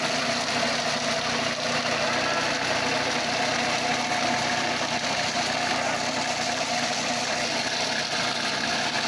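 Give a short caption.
Mini tractor engine running steadily, driving a sugarcane de-trashing machine whose spinning drums strip dry leaves off the standing cane; a loud, continuous mechanical noise.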